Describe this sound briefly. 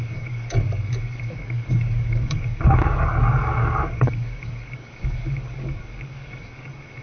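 Small aluminium fishing boat on a lake: water lapping against the hull, a steady low rumble and scattered knocks.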